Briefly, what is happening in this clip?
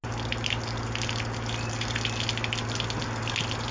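Water gushing from a camping trailer's drain outlet and splashing onto the ground, with scattered drips and splatters, as pink RV antifreeze is flushed out of the fresh water lines.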